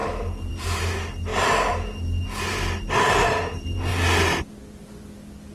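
A person breathing heavily and fast: six loud breaths, about one a second, that cut off suddenly about four and a half seconds in.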